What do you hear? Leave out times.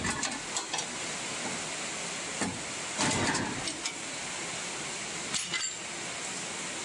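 Irregular metallic knocks and clinks of hand tools and a steel rod against the steel frame of a combine header, over a steady hiss.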